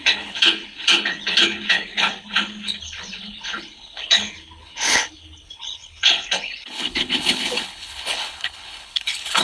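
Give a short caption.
Irregular metallic clinks and knocks of spanners and steel parts as the tines of a seed drill are loosened and shifted along the frame bar to reset the row spacing from 9 to 12 inches.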